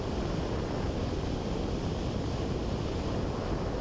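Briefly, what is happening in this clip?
Steady, loud rushing wind noise on a camera's microphone in flight, deep and even with no breaks.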